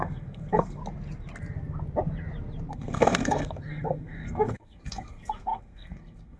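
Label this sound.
chicken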